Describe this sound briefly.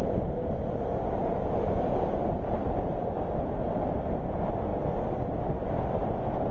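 Steady rumble of a Nilgiri Mountain Railway train running, heard from aboard a coach.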